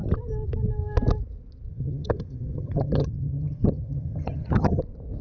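Water sloshing and splashing around a GoPro camera held at the surface, with many small knocks and a low rumble. About half a second in comes a short, steady squeak lasting under a second.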